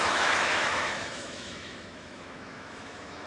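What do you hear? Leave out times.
Fiat Tipo sedan driving past on a track.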